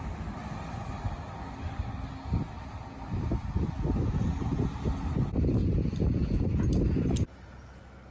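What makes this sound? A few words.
wind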